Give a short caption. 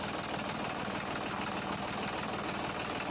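Compact diesel tractor engine running with a steady clatter while it drags a log on a chain.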